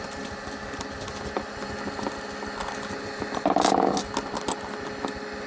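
Light clicks and clinks of metal parts handled on a tabletop, with one louder rattling clatter about three and a half seconds in as the Bafang M600 mid-drive motor is shifted and picked up.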